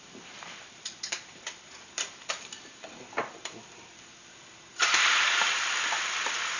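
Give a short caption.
Diced SPAM cubes stirred with a spatula in a nonstick frying pan, giving light clicks.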